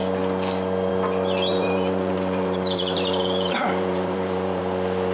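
Small birds chirping over a steady low hum, with one short, sharp, louder sound about three and a half seconds in.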